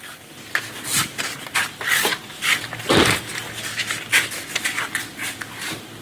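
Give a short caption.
Rustling and clicking movement noise as someone climbs out of an SUV and walks away.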